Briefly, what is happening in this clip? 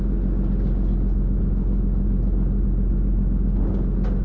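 Fishing boat's engine running steadily, a loud drone with a constant low hum.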